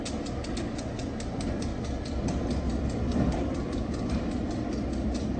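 Norfolk and Western 620, an EMD GP9 diesel locomotive, running with a steady low rumble as it pulls a passenger car slowly away along the track.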